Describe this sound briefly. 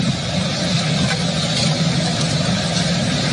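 Severe thunderstorm wind blowing hard and steadily, with blowing rain, a continuous rushing noise over a low rumble, of the kind left by a tornado or straight-line winds.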